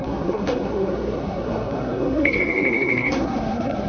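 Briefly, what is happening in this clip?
A tram running slowly, heard from inside the driver's cab: a steady running hum with two low knocks.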